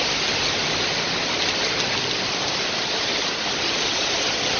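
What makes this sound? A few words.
rain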